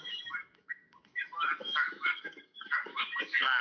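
Speech: a voice talking in short phrases with brief pauses.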